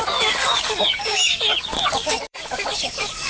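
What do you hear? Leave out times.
Flock of free-range village chickens clucking and calling continuously while feeding.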